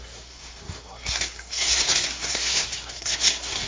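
Tape being picked and peeled off a cardboard product box, with packaging crinkling: soft, irregular tearing and rustling that gets busier from about a second in.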